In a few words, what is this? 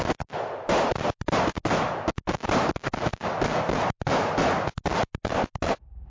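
rifle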